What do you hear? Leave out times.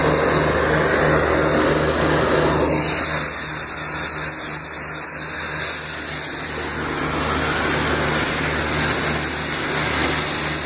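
Oxy-fuel track torch cutting 1-inch A36 steel plate: the steady hiss of the cutting flame over a low steady hum.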